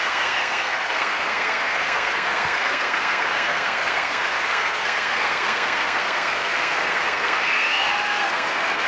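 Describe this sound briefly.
Large concert audience applauding steadily, with a few cheers from the crowd.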